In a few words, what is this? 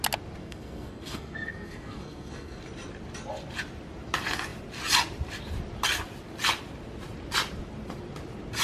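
trowel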